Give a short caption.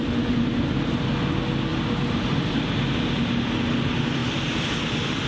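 A Claas Jaguar 950 forage harvester and a Fendt tractor pulling a forage wagon, their engines running steadily under load while harvesting maize.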